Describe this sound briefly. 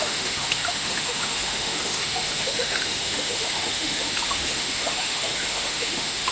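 Creek water running and trickling steadily, with small splashy ticks.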